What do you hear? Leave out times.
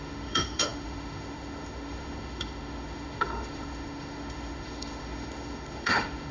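Metal spoon clinking and scraping against a stainless steel bowl while stirring soaked glutinous rice. There are a few scattered clinks.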